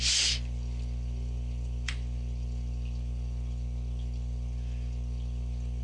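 A steady low hum, with one short breathy burst about half a second in and a faint click about two seconds later.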